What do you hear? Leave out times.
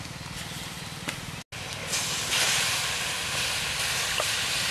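Eels frying in a steel wok over a wood fire.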